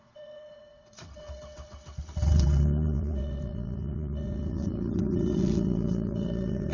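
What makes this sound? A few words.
car engine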